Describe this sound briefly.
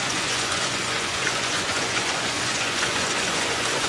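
Heavy rain pouring steadily, drops pelting the surface of a swimming pool and a lawn in an even, unbroken hiss.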